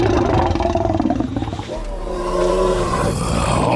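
An African elephant trumpeting: a loud call that starts suddenly, then a second, steadier and longer call about two seconds in.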